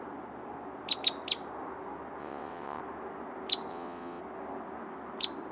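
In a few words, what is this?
bulbul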